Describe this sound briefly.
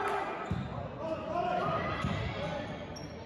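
A volleyball rally in a gym: the ball struck and bouncing off the wooden floor, amid players' calls and spectators' voices carrying through the hall.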